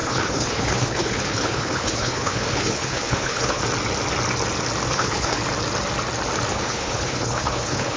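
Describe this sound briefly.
Chicken and chickpeas in tomato sauce simmering and sizzling in a frying pan.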